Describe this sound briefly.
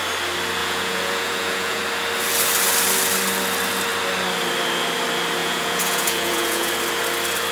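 Patriot Hybrid canister vacuum with its electric power nozzle running on carpet, a steady motor whine and airflow hiss as it picks up debris.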